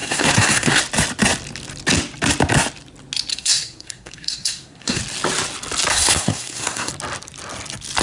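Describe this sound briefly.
A package being torn open and unwrapped by hand: irregular tearing, crinkling and rustling with sharp handling clicks, in bursts separated by short pauses.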